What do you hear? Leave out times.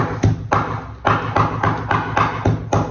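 Cleaver chopping raw pork on a wooden cutting board.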